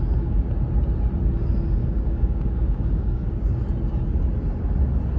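Car driving along a city street, heard from inside the cabin: a steady low rumble of engine and tyre road noise, with a faint steady hum that fades out about halfway through.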